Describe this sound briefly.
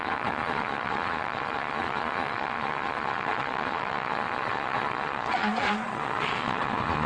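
Mack fire engine running under way, heard from aboard as a steady loud mix of engine and road noise.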